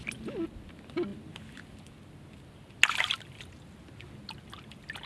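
A single short splash in shallow creek water about three seconds in, as a small caught fish is let go at the bank, with faint sloshing and dripping around it.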